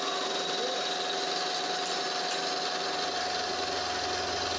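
Bridgeport EZ Trax CNC knee mill running a 3/4-inch four-flute high-speed-steel end mill as it circles and cuts the combustion chamber of an aluminum VW cylinder head, a steady machining sound with several held tones. A low hum joins about three seconds in.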